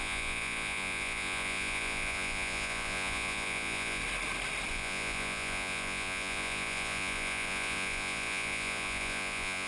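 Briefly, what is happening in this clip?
Class 3–4 whitewater rapid rushing steadily around a kayak at water level.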